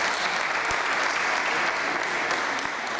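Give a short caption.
Applause: a group of people clapping steadily throughout.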